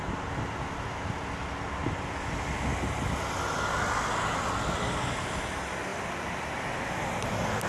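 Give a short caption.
Steady outdoor road-traffic noise.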